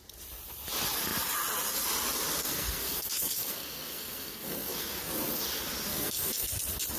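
Garden hose spray hissing steadily against the textured bed-liner coating of a truck's door, rinsing off soapy cleaner, with water splashing onto pavement. The spray starts about half a second in, with a few short spatters near the end.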